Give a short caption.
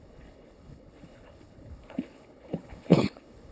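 Hooked trout splashing at the water's surface close to the bank.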